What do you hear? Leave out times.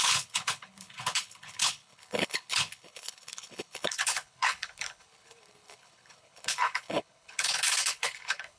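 Intermittent shop work.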